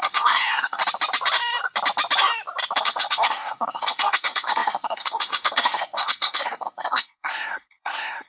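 White-breasted waterhen ('ruak-ruak') lure call: a fast, unbroken run of harsh, repeated calls, breaking into two short bursts near the end and then stopping.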